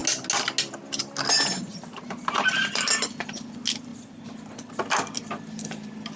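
Metal engine parts clinking and knocking as the Yamaha Jupiter Z's centrifugal clutch assembly is pried and pulled off the crankshaft. There is a quick run of sharp metallic clicks in the first couple of seconds, one with a brief ring about one and a half seconds in, then scattered single knocks.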